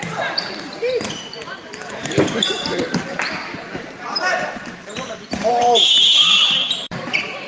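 A futsal ball thudding on a wooden sports-hall floor amid players' and spectators' shouts. About five and a half seconds in, a loud, shrill blast of a referee's whistle lasts about a second.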